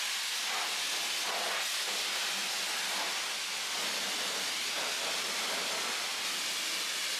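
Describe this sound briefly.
Car wash water spray hissing steadily against the car.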